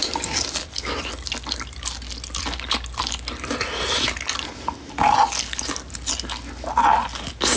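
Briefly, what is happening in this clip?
Close-miked chewing and biting of marinated grilled beef short ribs (LA galbi), meat torn from the bone with the teeth. It comes as a continuous run of irregular short mouth clicks and smacks.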